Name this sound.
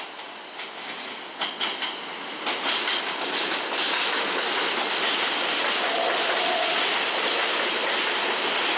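subway train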